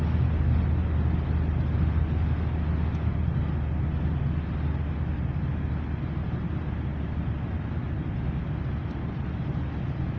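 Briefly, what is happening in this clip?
Car engine and road noise heard from inside the cabin while driving: a steady low hum that eases off gradually.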